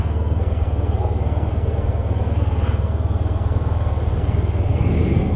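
Motorcycle engine idling steadily with an even low throb, picked up by a microphone inside the rider's helmet. A few faint clicks and rustles from a cable being handled sit on top of it.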